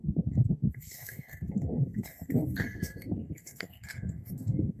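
Footsteps crunching on gravel at an irregular walking pace.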